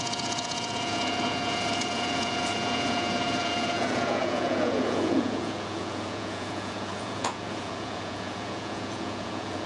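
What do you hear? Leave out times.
Metal lathe running under a thread-cutting pass, its gear train giving a steady multi-tone whine.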